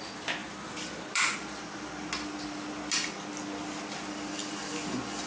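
A few light clinks of dishes at a meal table, a ceramic bowl and steel plate knocked as food is eaten by hand, the loudest about a second in. A faint steady hum runs underneath from about halfway.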